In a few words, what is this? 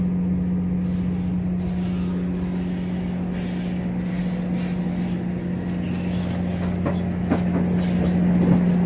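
train diesel engine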